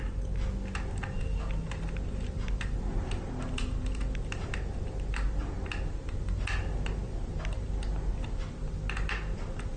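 Small screwdriver clicking and scraping at the screw terminals of a plastic thermostat's terminal block while fastening the external temperature sensor's wires: light, irregular ticks, a couple of them sharper, over a faint low hum.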